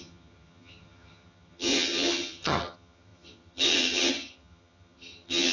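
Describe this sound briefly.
Off-camera clattering noise: four or five short scraping, rustling rushes.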